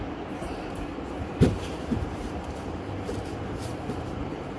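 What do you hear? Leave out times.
Scattered knocks and clicks, about five in all, as wiring and a plastic connector are pushed by hand into a hole in a Jeep JL's steel frame rail.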